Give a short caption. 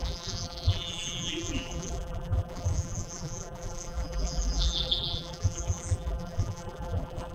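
Wild birds chirping and calling in short repeated phrases and trills, over a faint steady low hum.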